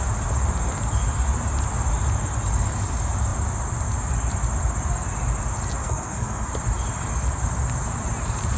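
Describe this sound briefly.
Continuous high-pitched insect chorus, an unbroken steady drone, over a low rumble.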